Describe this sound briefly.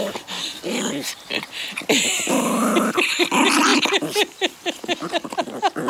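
Dogs growling and grumbling close to the microphone, with whines and short yips, as they jostle for cuddles; the growling is one dog's jealousy at the attention given to the others.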